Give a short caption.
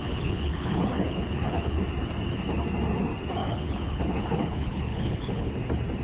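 Semboku Rapid Railway 5000 series electric train running at speed, heard from inside the front car: a steady rumble of wheels on rail with a high, wavering squeal.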